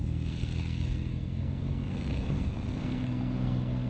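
Piston engine and propeller of a high-wing single-engine light aircraft running steadily as it taxis on an airstrip, the engine note stepping up slightly about two and a half seconds in.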